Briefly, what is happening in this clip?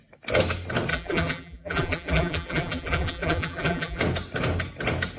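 Shop press driving the front crankshaft seal into the timing cover.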